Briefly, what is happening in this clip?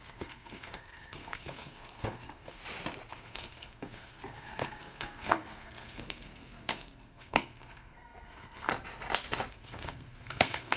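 Scissors snipping, and black plastic parcel wrapping crinkling and tearing as it is cut off a cardboard box, with the box's tape and cardboard being cut and handled.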